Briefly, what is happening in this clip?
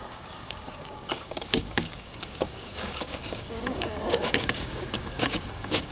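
Split bamboo strips clattering and tapping against each other as they are picked up and laid out on the ground, in irregular knocks.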